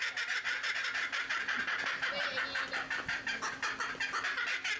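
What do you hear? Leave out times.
Laughing kookaburra giving its laughing call: a long, loud, unbroken run of rapid chuckling notes that sounds like human laughter.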